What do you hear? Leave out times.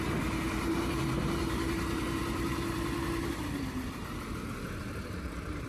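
Heavy diesel engine of earthmoving equipment running hard under load.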